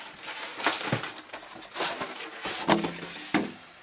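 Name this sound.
packaging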